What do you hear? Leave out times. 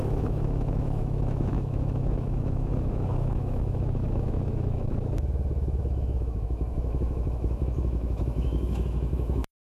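Motorcycle engine pulling away and accelerating.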